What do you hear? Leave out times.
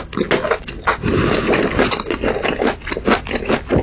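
Close-miked eating of sauce-coated instant noodles.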